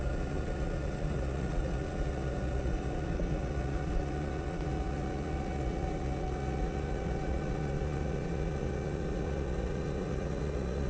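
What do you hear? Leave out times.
Kawasaki Z900RS inline-four engine pulling at road speed through its stock full exhaust system, heard from the rider's seat with rushing noise underneath.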